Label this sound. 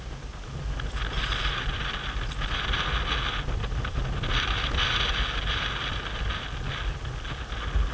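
boat wash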